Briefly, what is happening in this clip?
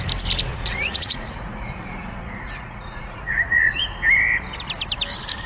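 Small garden songbirds chirping in repeated bursts of quick, high notes over a steady low background hum.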